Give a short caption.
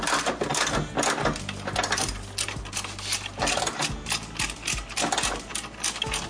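Hand socket ratchet clicking in quick runs of strokes as the engine mount bracket bolts are tightened.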